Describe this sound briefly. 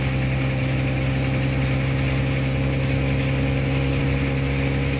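Tractor-mounted grain thresher running steadily under power from the tractor's diesel engine while threshed seed pours out of its chute.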